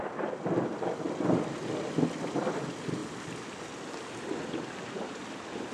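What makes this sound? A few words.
thunder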